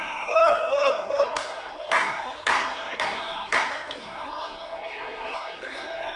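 A run of about seven sharp claps, roughly two a second, starting under a second in and stopping about four seconds in, over excited shouting voices and crowd noise.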